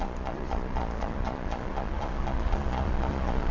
after a rain. water drips from rainwater pipe
6 November 2012, ~14:00